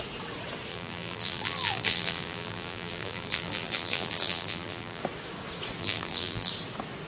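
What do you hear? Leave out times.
Birds chirping.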